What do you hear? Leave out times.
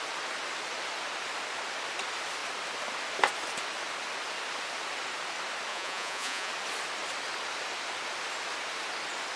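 Steady rushing of a creek, with scattered clicks and knocks of gear being handled.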